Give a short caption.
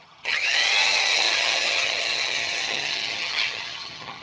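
Electric drill turning a tube roller (tube expander) inside a boiler tube, rolling the tube end tight into the steel tube sheet.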